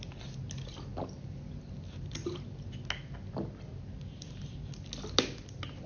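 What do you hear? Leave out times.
A person drinking from a plastic water bottle: scattered short clicks of swallowing and the bottle handled between sips, over a steady low hum.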